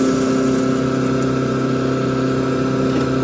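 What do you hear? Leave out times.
Tipper truck's diesel engine running at raised, steady revs to drive the hydraulic hoist as the body tips and the load of crushed stone slides out.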